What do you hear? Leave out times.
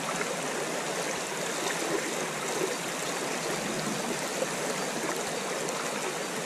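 Steady rush of a shallow, fast-flowing river's current rippling over its bed.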